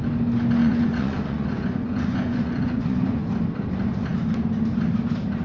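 Steady rumble with a constant low hum inside a moving gondola lift cabin, as it rides along the cable.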